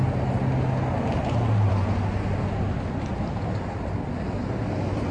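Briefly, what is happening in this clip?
Road traffic.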